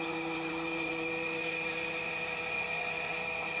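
Jones and Shipman 1300 grinder running with its hydraulic table traverse engaged: a steady hum with several held tones.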